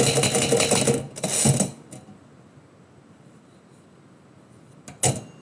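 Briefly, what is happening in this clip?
Typewriter keys struck in quick runs as lines of text are typed.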